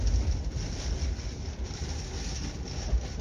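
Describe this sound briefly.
Strong wind gusting against a parked motorhome, heard from inside the cabin: a continuous low buffeting rumble that swells and eases, over a steady hiss.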